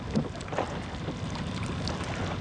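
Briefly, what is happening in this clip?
Water splashing and sloshing as a fish is let go by hand into the water, with many small splashes over a steady rushing background.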